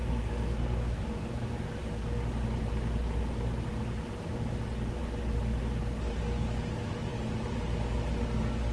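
Steady low hum with faint steady tones over an even hiss: room tone, with no distinct event.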